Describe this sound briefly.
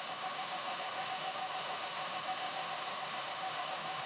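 Film projector running: a steady mechanical whir with constant high whining tones over it, unchanging throughout.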